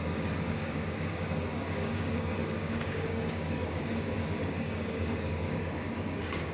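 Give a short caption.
A steady machine hum runs throughout, with a few sharp metallic clicks and taps from small hand tools working on a brake cylinder held in a steel vise.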